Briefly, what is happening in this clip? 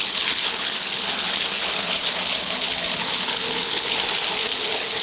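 Heavy rain falling on a wet street, a steady, even hiss with no pauses.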